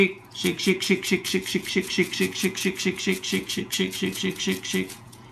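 A man's voice chanting the word "shake" over and over, fast and rhythmic at about five times a second, with a brief pause under half a second in. The chanting stops a second before the end and is followed by a single sharp knock.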